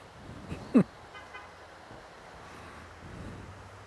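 One loud, very short falling squeal or whistle about a second in, sweeping from high to low pitch in a fraction of a second, over a faint steady hiss from the shallow creek.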